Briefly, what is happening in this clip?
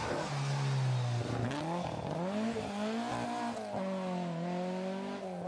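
Ford Escort Mk II rally car's four-cylinder engine revving hard through bends, its pitch climbing and dropping again and again with throttle and gear changes, with tyres squealing as the car slides.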